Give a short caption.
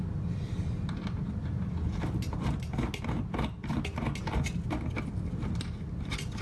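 Small metal nuts and screws clicking and rattling irregularly as they are handled and fitted onto screws through a 3D-printed plastic part, over a steady low hum.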